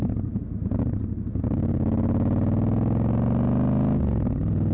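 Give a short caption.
Triumph Scrambler 1200 XC's parallel-twin engine and exhaust, heard from the rider's seat while riding in traffic.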